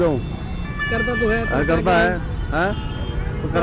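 Road traffic rumbling steadily under men's voices in short bursts, with a short high steady note about a second in.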